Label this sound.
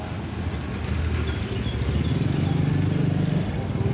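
motorcycle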